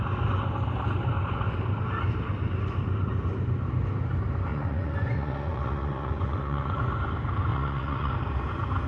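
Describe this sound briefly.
Double-stack intermodal freight train rolling past: a steady low rumble of wheels and cars on the rails.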